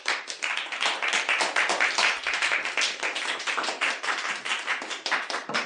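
A small audience applauding: a steady run of individual hand claps.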